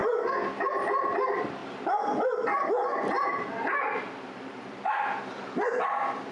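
Dogs barking: a fast run of barks, then three single barks a little under a second apart near the end.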